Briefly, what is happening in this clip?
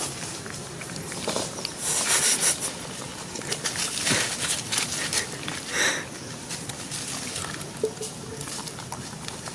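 Baby macaque sucking milk from a bottle teat.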